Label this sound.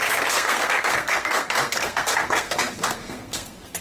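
audience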